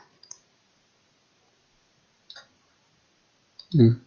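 A few soft computer mouse clicks, scattered and sparse. The clicks come at the start, about half a second in, twice around two and a half seconds, and again just before the end.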